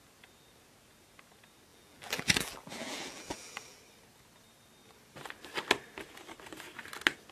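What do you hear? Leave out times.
Small cardboard advent-calendar box being handled and opened: cardboard and packaging rustling, with a few sharp clicks and taps.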